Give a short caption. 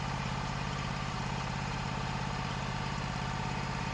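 Diesel engine of a Wood-Mizer LT35 HD bandsaw sawmill idling steadily.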